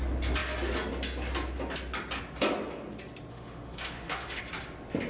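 Irregular knocks and clanks, one sharp knock about two seconds in, over a low rumble that fades out about halfway through.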